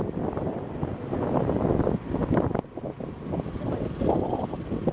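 Vehicle running along a street, heard from on board as it moves, with wind rumbling on the microphone.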